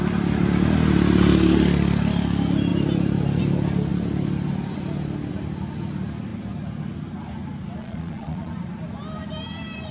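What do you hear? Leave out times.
A motor vehicle passing on the road.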